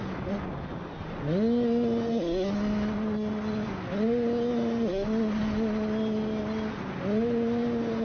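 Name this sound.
dirt bike engine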